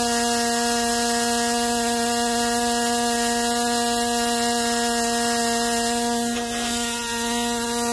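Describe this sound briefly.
Handheld vibrating engraving tool buzzing steadily as its tip chips away rock over a fossil leaf.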